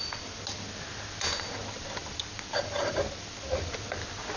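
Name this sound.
hex key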